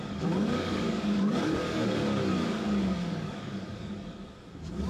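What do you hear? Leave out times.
2015 Cadillac CTS-V's supercharged 6.2-litre LSA V8 revved in neutral, heard from inside the cabin.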